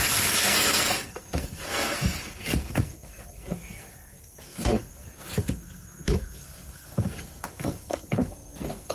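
Rummaging inside plastic picnic coolers with a rustling shuffle, then two sharp knocks of hard plastic cooler lids being shut, about a second and a half apart. These are followed by footsteps walking away across the porch floor.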